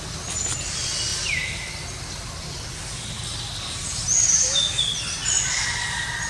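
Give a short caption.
Wild forest birds calling repeatedly with many short whistled notes, each sliding down in pitch, over a steady low background rumble.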